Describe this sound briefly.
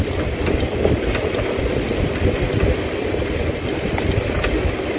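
Wind buffeting the microphone of a camera carried on a moving bicycle, mixed with the rush of riding along a paved road: a steady, rough rushing noise.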